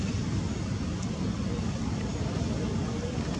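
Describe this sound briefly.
Steady low outdoor rumble of background noise, with a few faint clicks.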